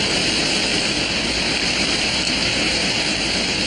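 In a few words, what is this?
stream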